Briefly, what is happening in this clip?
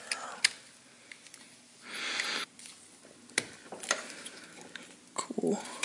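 Plastic headlight wiring connectors being handled and pushed together, with scattered small clicks and rustles of wire and two longer soft hissing sounds.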